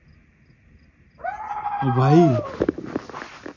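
Over a faint steady insect hum, a long unidentified call starts about one and a half seconds in, high-pitched and falling as it goes. A man's low voice sounds beneath it.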